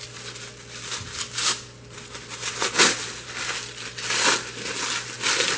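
Tissue paper crinkling and rustling as it is unwrapped by hand, in irregular bursts.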